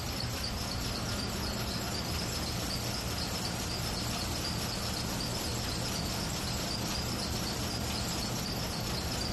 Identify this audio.
Sound effects > Other mechanisms, engines, machines
This sound captures the squeaky belt as the exhaust Fan is turned on and the low-pitch motor of the fan as it is turned off and slows down.
PowerFanOnAndOff, SqueakyBeltOnFan, Machinery, ExhaustFan